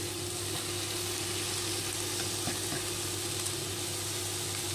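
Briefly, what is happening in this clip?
Bitter melon and egg sizzling in a nonstick frying pan, with occasional scrapes and taps of a spatula stirring.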